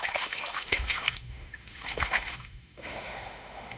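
A hand swishing a stone arrowhead in shallow water to wash the clay off it: splashing and trickling, busiest in the first second and a half, then quieter.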